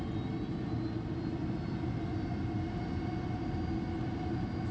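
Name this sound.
jet engine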